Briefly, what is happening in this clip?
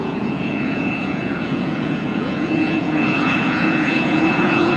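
Saab JAS 39C Gripen's single Volvo RM12 turbofan running at low power as the fighter taxis.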